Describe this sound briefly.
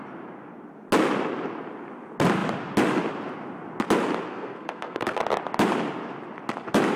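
Aerial fireworks going off in quick succession.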